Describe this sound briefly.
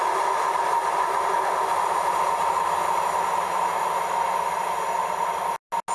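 Passenger train coaches rolling away down the track.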